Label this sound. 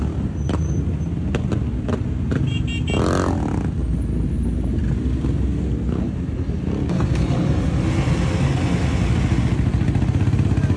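motorcycles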